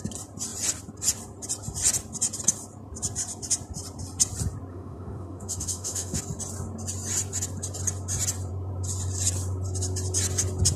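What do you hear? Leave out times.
Felt-tip marker writing: its tip scratches across the sheet in many quick short strokes.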